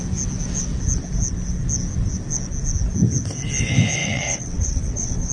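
Crickets chirping in a steady, evenly pulsing high trill. Two short, harsh buzzing calls from another animal, one at the very start and one about three seconds in, over a low rumble.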